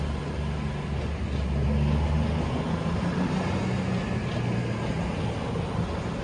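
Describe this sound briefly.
Avanti West Coast Class 221 Super Voyager diesel-electric train.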